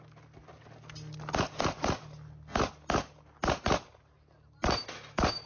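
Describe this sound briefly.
Staccato P pistol fired rapidly on a USPSA stage: about a dozen shots, mostly in quick pairs, in strings separated by short pauses while the shooter moves between positions.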